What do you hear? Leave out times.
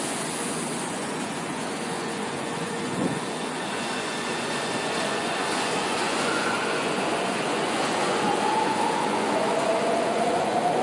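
São Paulo Metro Line 1 train at the platform: steady running and station noise.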